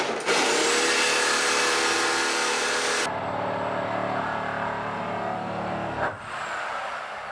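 Reciprocating saw cutting through the steel roof pillar of a car body shell, its motor running under load, with a blade he thinks has gone blunt. About two and a half seconds in, the bright cutting noise stops abruptly and a duller sound carries on, fading near the end.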